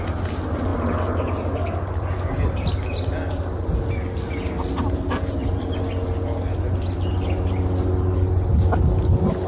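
Ducks quacking softly in a farmyard pen, with small birds chirping, over a steady low machine hum.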